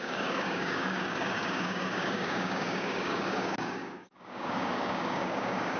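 Hot-air balloon propane burner firing overhead with a loud, steady rushing noise as the balloon lifts off, cut by a brief sudden gap about four seconds in.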